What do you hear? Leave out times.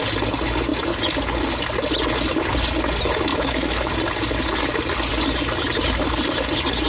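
Finches giving short, high chirps now and then over a steady background of trickling water.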